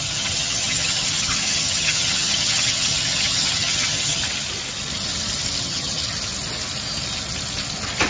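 Breaded fish pieces sizzling in hot oil in a stainless steel skillet, a steady frying hiss and bubble, with a single knock near the end.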